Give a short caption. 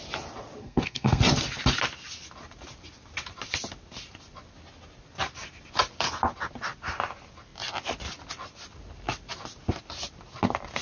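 A sheet of paper being folded and creased by hand: irregular rustling, crinkling and scraping, coming in bursts with short pauses between.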